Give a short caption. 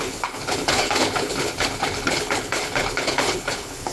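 Chopped onions and tomatoes sizzling in oil in a nonstick frying pan while a spatula stirs and scrapes them across the pan, in irregular strokes.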